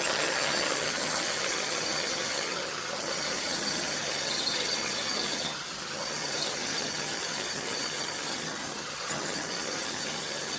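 SKIL PWRCore 20 brushless 20 V cordless drill running on speed 2, boring a half-inch masonry bit through a clay brick: a steady drilling and grinding noise that starts abruptly and runs without a break.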